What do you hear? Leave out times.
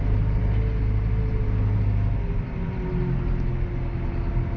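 Tractor diesel engine running steadily while driving, heard from inside the cab, with a faint steady whine over the low engine hum.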